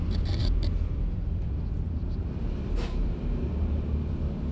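Steady low background rumble, with a quick cluster of sharp clicks in the first second and one more click about three seconds in.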